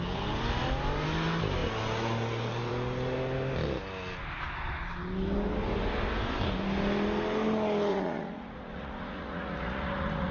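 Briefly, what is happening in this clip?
Several cars accelerating hard past one after another, each engine rising in pitch through the gears with short drops at the shifts.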